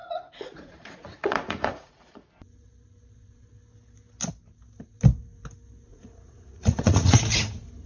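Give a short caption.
A person laughing and shouting "stop it".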